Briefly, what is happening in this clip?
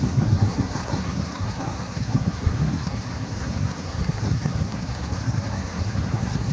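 Outdoor ambience: a steady rushing, trickling noise of running water.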